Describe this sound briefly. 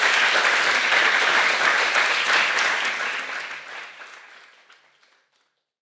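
Audience applauding.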